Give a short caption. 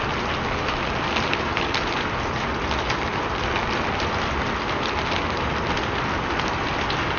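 Steady rain: an even hiss scattered with the sharp ticks of individual drops.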